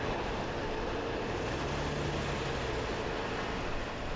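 Intermodal container freight train rolling away along the rails with a steady rumble. Near the end a car drives over the grade crossing close by, bringing a few sharp jumps in loudness.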